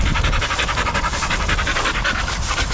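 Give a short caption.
A dog panting fast and steadily close to the microphone, with quick, even breaths.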